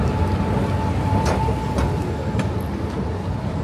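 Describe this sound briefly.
Escalator running with a steady low rumble, a faint steady hum and a few sharp clicks over it, in a subway station.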